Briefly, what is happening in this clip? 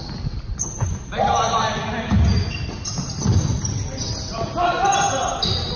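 Basketball pickup game on a hardwood gym floor: the ball thudding as it is dribbled and bounced, with players' indistinct shouts and calls.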